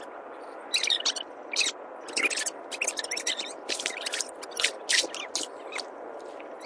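Lotus leaves and stalks crackling, snapping and rustling in quick clusters of crisp clicks as a person wades through them and handles freshly picked lotus stems.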